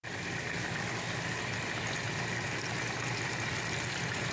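Chicken wings deep-frying in a pot of oil: a steady sizzle with a low hum under it, starting just after the beginning.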